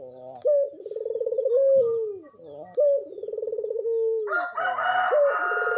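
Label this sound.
dove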